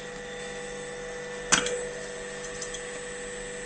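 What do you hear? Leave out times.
Scattered clicks and knocks of paint tins and containers being picked up and set down on a workbench, in clusters, over a faint steady electrical hum.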